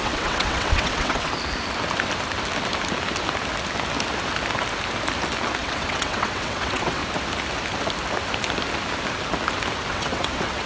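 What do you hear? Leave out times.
Steady monsoon rain falling on forest leaves, a constant hiss scattered with many separate drops heard as sharp ticks.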